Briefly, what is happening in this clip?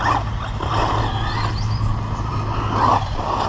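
Brushless electric RC monster truck with a 3500 kV motor running and manoeuvring, its motor whine rising and falling with the throttle.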